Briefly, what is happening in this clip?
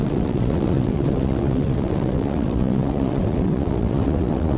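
Strong wind buffeting the camcorder's microphone.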